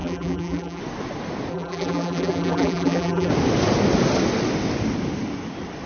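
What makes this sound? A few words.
ocean waves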